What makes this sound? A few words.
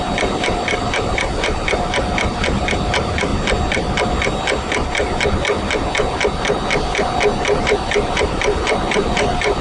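ticking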